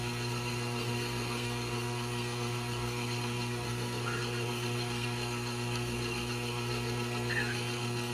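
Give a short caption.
Steady electrical mains hum with a buzzy edge, unchanging throughout.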